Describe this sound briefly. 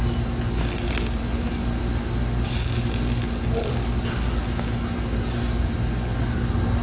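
Steady high-pitched chorus of insects, crickets or similar, over a low steady hum.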